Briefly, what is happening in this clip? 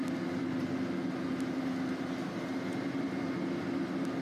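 Interior ride noise of a 2019 Nova Bus LFS hybrid city bus under way.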